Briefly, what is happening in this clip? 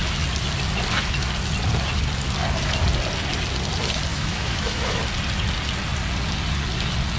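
Steady hiss of water spraying, over a low steady machine hum, typical of a house-washing rig running.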